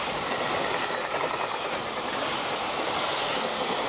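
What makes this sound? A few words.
freight train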